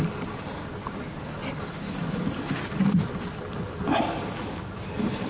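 Rope being wrapped around wooden poles for a tripod lashing: a few soft rubs and knocks, the loudest about three seconds in. Behind it runs a faint, steady, high-pitched insect drone.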